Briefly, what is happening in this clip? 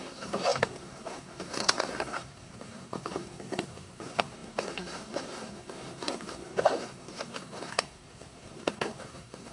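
A sheet of paper being folded by hand: irregular rustling, crinkling and short scrapes as fingers press and crease the folds.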